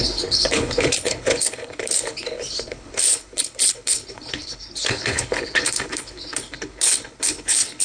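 Ratchet wrench clicking as bolts are loosened: scattered clicks and clinks at first, then from about three seconds in an even run of sharp clicks, about three a second.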